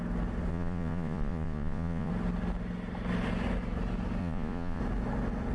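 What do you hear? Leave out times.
Road and engine noise inside a moving car's cabin at highway speed, played back at double speed: a steady drone with a low hum, swelling briefly a few times.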